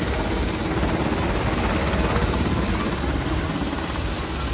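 Helicopter rotor chopping steadily, a fast low beat under a steady rush of engine noise.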